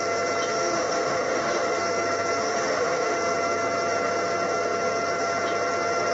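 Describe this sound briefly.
Steady electrical hum with a thin, high-pitched whine over a soft hiss, unchanging throughout.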